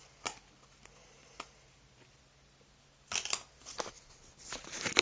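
Plastic CardSharp credit-card folding knife being handled in the fingers: a few light separate clicks in the first couple of seconds, then a denser run of sharper clicks and rustling in the last two seconds.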